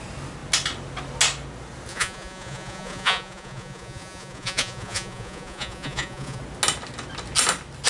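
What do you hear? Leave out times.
Tools working on a Kymco Xciting 300 scooter's belt drivetrain: ratchet-like clicking and metal handling over a steady low hum.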